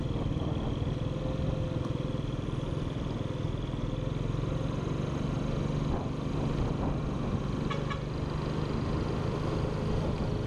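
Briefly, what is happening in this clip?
Keller Crono 110 scooter's small single-cylinder four-stroke engine running under way, heard onboard with wind and road noise.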